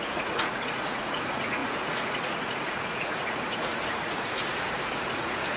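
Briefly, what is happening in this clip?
Steady rain falling.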